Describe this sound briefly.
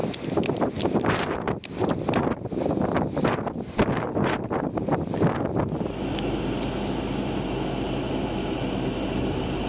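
Gusting blizzard wind buffeting the microphone, rising and falling in sharp gusts.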